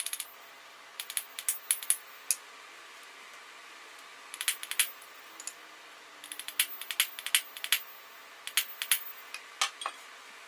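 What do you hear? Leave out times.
Work on cast-iron bench vise parts with a small hammer.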